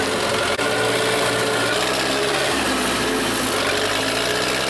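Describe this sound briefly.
Tractor engine running steadily, heard from inside the cab.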